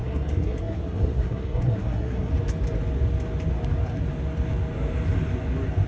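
Airliner cabin noise while taxiing after landing: a steady low rumble from the engines and rolling gear, with a constant two-note hum.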